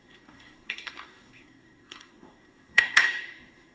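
Small plastic medicine cups tapping and clicking on a hard countertop, with two sharper knocks about three seconds in as a cup is set down. A faint steady hum runs underneath.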